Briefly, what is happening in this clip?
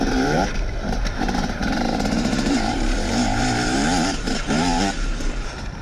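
Enduro motorcycle engine revving up and easing off again and again as it is ridden hard through a cross-country test. The pitch rises and falls in repeated sweeps.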